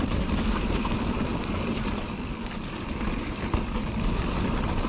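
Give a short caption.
Loud, steady wind rush on the microphone of a handlebar-mounted phone as a mountain bike rolls down a dirt singletrack, mixed with the low rumble of the bike over the trail.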